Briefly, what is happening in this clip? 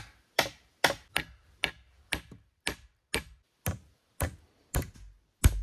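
Repeated sharp strikes on wood.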